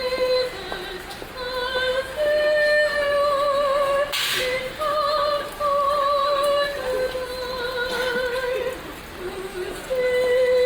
berlin, friedrichstr. - singer in front of bookstore
afternoon, crowded, christmas singer in front of dussmanns book store. steps. coins in tin can.